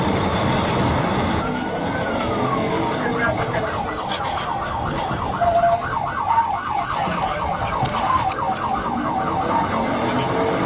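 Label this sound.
police siren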